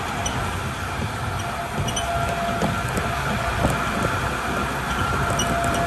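Cabin noise of an airport people-mover tram running along its guideway, heard from inside: a steady low rumble with a faint constant whine.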